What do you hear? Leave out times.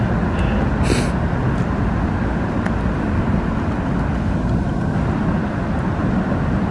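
Beaver gnawing on a log at close range.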